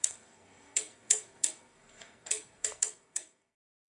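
A series of about nine short, sharp clicks at uneven intervals, stopping about three and a half seconds in.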